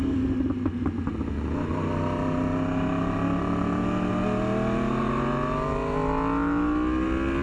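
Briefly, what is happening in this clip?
Yamaha R1M's crossplane inline-four heard from the bike while riding.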